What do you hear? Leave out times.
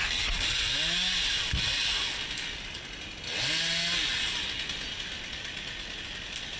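Chainsaw up in the tree, revved in about five short bursts, each rising and falling in pitch, with the rasp of the chain cutting wood.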